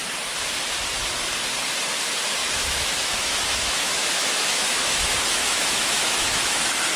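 Rushing water: a steady, even hiss.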